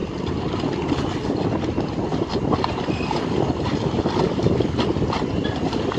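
Steady low rumble of dockside work noise with scattered light clicks and knocks.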